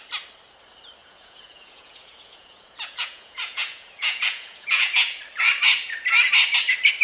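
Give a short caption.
Crested francolin (crested spurfowl) calling.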